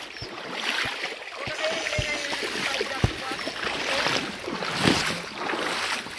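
Shallow river water sloshing and swishing around legs as people wade upstream, swelling with each stride.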